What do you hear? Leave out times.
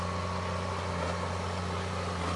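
Large farm tractor pulling a CLAAS Quadrant 1150 Roto Cut large square baler while baling hay windrows.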